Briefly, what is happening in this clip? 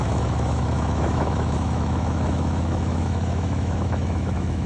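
Motorcycle engine running under way with steady wind and road noise.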